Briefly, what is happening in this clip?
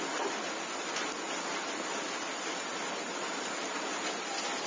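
Wood fire burning under whole fish grilling on a wire grill: a steady sizzling hiss with a few sharp crackling pops from the burning wood.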